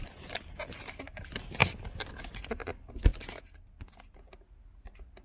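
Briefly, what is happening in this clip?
Handling noise as a handheld camera is moved and set in a new position: scattered clicks, knocks and rustles.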